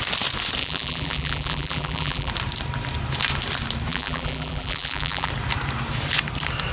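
Clear plastic parts bags crinkling faintly as they are handled, with scattered sharper crackles.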